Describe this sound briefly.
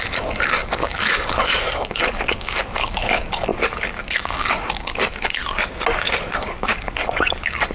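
Close-miked biting and chewing of crispy battered onion rings: a dense, continuous run of crunches with chewing between them.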